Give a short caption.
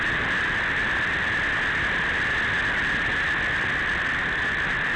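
Motorcycle riding at a steady speed: a loud, even rush of wind on the microphone, mixed with the running engine and tyre noise.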